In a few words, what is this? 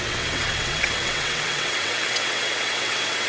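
vacuum cleaner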